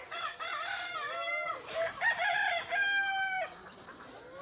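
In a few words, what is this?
rooster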